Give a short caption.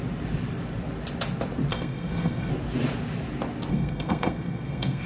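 Scattered light clicks and taps of a hard acrylic comic book slab and its screws being handled.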